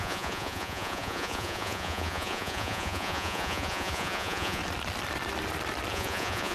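Rain from a passing squall falling steadily, a dense, even hiss of rain on wet ground.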